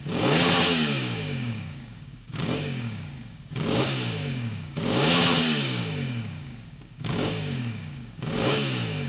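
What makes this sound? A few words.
motorcycle exhaust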